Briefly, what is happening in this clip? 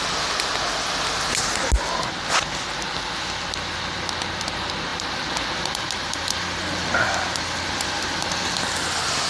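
A campfire of wet wood crackling.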